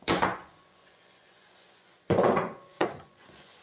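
Side cutters snapping through a heavy-duty extension cord, a single sharp cut. About two seconds later come two knocks of the tool being set down on a wooden workbench.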